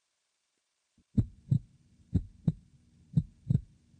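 Heartbeat sound, three lub-dub beats about a second apart, starting after about a second of silence, over a faint steady low hum.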